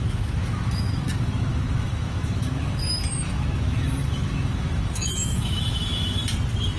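Steady low rumble of road traffic, with a few sharp clicks over it.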